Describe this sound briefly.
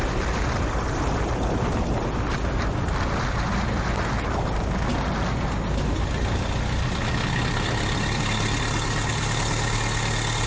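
Cessna 172 amphibian's piston engine and propeller running at low power as the plane taxis after landing.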